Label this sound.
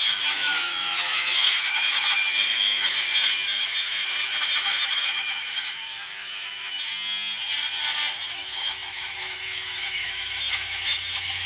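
power saw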